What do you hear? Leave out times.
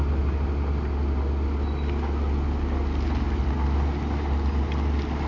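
Crawler bulldozers working: diesel engines running steadily under load, with the clank and rattle of steel tracks and scattered sharp knocks.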